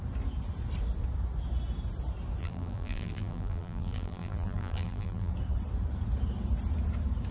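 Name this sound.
bird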